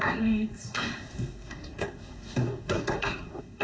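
A few light, scattered clicks and knocks of a metal pot and kitchen items being handled at the stove.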